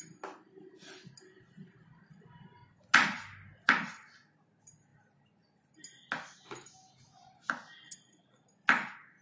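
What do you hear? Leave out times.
Kitchen knife slicing through white button mushrooms and knocking on a wooden cutting board.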